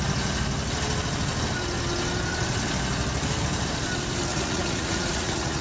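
Argo 8x8 amphibious ATV on Adair tracks, its engine running steadily as it crawls through a muddy creek, with water and mud churning around the tracks.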